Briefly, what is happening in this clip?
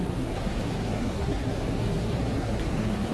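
Water pouring over a concrete mill dam into the river below, a steady rushing.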